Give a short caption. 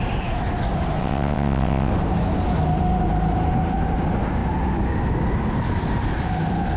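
Go-kart engine running at racing speed.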